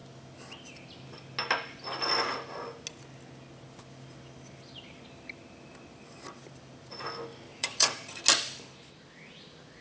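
Short lengths of 3/4-inch square steel bar stock clinking and scraping against a steel fixture table as they are handled and slid into place: a few clinks and a scrape about one and a half seconds in, and a quick run of sharper clinks about seven and a half seconds in.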